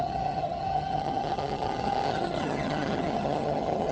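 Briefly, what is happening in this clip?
Traxxas Unlimited Desert Racer RC truck's brushless electric motor whining, its pitch rising and falling with the throttle over a steady rush of noise.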